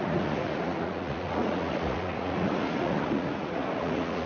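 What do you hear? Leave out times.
Steady splashing and rushing of water inside a mine adit, going on without a break.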